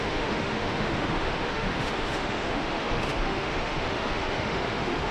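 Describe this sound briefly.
Steady roar of a large waterfall, water pouring down over rock ledges into a plunge pool.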